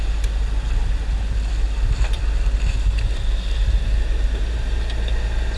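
Sailboat underway through light chop: a steady low rumble with water swishing along the hull.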